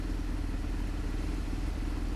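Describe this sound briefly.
Sportbike engine running at a steady cruise over wind and wet-road noise.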